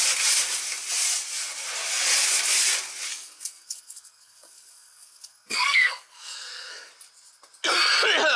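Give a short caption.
Granular Speedy Dry oil absorbent being scraped and rubbed over the steel floor of an emptied heating-oil tank, soaking up the last of the oil.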